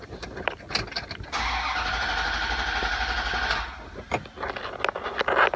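Chrysler-built vehicle's starter motor cranking the engine steadily for about two seconds without it catching, then stopping; a few clicks before and after. It will not start because the PCM's shorted 5-volt sensor reference circuit is no longer bypassed by the USB 5-volt feed.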